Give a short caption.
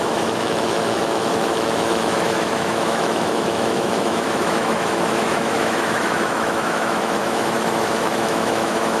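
Steady drone of an aircraft's engine and propeller heard from on board, several held tones over a broad rushing noise, unchanging throughout.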